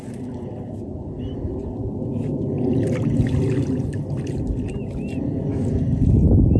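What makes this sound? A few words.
cast net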